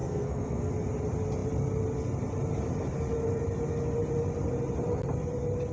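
SNCF Z 20500-series (Z 2N) double-deck electric multiple unit running, a steady heavy rumble with a faint whine slowly rising in pitch as it gathers speed.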